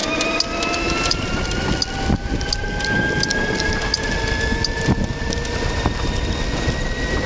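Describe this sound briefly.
Electric scooter motor whine from an e-moving fitted with a V200 drive system, over wind and road noise.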